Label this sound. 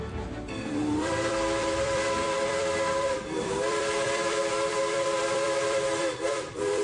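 steam train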